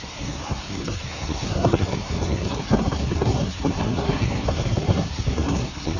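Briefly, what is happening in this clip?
Steady hissing noise with dense crackling, heaviest at the low end.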